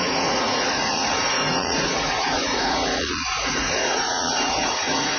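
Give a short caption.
Suyncll electric pressure washer running steadily under full flow: a constant motor and pump hum under the hiss of water jetting from the 25-degree nozzle into a bucket.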